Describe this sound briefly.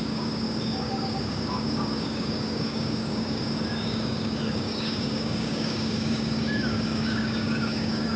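Outdoor ambience: a steady high insect drone over a low steady hum.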